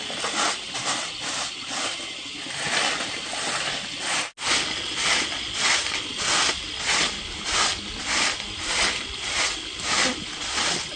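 Grass broom sweeping a dirt path: a steady run of short brushing swishes, about two strokes a second, with a brief break about four and a half seconds in.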